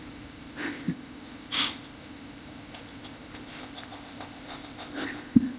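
An English bulldog and a Boston Terrier puppy breathing and snuffling with their noses at a rubber ball toy: a breathy snort about one and a half seconds in, and three short low sounds, two of them close together near the end.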